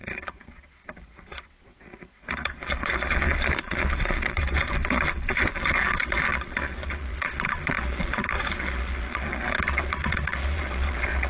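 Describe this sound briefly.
Wind rushing and buffeting on the microphone of a camera mounted on a hang glider during its launch run and low flight.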